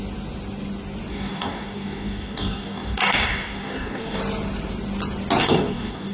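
Plastic gadgets, a power adapter brick and cables being handled and set down on a wooden tabletop: scattered sharp clicks and clatters, the loudest in the middle and in a quick cluster near the end, over a faint steady hum.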